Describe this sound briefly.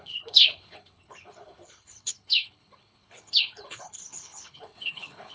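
Several songbirds chirping and calling in an aviary.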